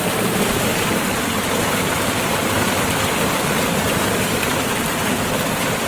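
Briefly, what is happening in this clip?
Waterfall: a steady rush of falling water splashing into a pool.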